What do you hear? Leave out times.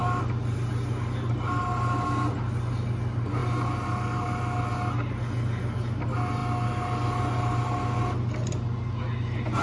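Cricut Maker cutting machine drawing with a Sharpie.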